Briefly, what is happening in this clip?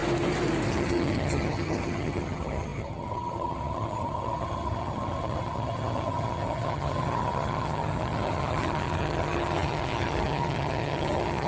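Heavy diesel truck engines. First a Mitsubishi Fuso log truck runs loudly as it passes close by. After a sudden cut comes a quieter, steady engine drone from a heavy truck on the muddy slope.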